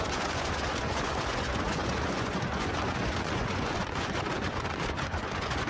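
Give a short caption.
Center-console motorboat under way across open water: wind buffeting the microphone over the rush of water along the hull and the running boat motor.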